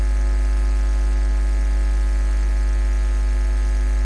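Steady electrical mains hum, strongest at the low end, with a thin buzz of evenly spaced overtones above it and nothing else happening.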